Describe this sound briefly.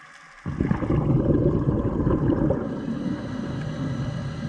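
Underwater recording: a faint steady underwater background.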